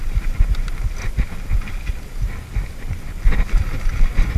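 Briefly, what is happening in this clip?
Mountain bike descending a dirt singletrack: a constant low rumble of wind on the microphone and tyres on the trail, with rattling from the bike and sharp knocks over bumps.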